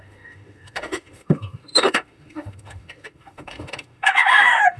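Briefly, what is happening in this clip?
Metal clinks and ticks of a wrench on the carburetor mounting nuts of a Toyota 7K engine.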